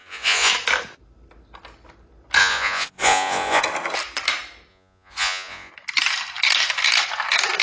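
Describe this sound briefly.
Plastic marbles rolling, clicking and rattling through a VTech Marble Rush run, swirling round its plastic funnels and clattering down the chutes.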